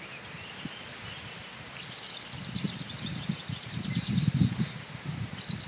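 Purple martins giving bursts of short, high chirping calls, about two seconds in and again near the end: agitated alarm calls at a cat. A low rustle runs underneath in the middle.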